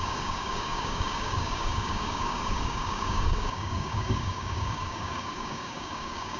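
Steady rushing noise with a low, uneven rumble of wind on the microphone, easing slightly about four seconds in.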